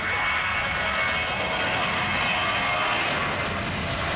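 Twin-engine Boeing 737 jet airliner's engines at takeoff power during the takeoff roll: a steady rush of jet noise with a faint whining fan tone over it.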